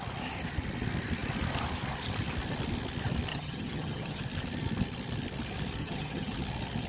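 Wind buffeting a phone's microphone on a moving bicycle: a steady, fluttering low rumble with a hiss over it, and a few faint clicks.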